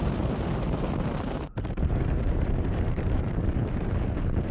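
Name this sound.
explosion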